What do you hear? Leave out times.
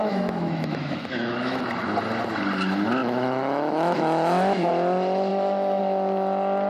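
A drifting car: its engine revs up and down over and over as the throttle is worked, with the tyres squealing and skidding.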